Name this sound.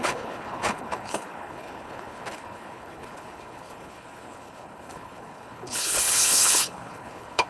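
aerosol spray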